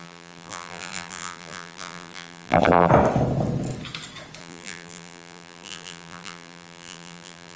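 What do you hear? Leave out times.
Metal tool levering at a diesel injector nozzle housing held in a steel bench vise: scattered light metallic clicks and scrapes.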